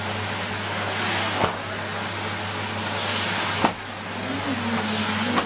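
Numatic Henry cylinder vacuum cleaner running steadily as its floor tool is pushed back and forth over carpet. The suction hiss swells and eases with the strokes, over a constant hum, and there are three sharp clicks.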